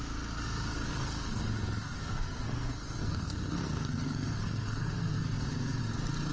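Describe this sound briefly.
ATV engine running at a steady, moderate speed as the quad rides over a rough dirt trail, the pitch rising and falling a little with the throttle.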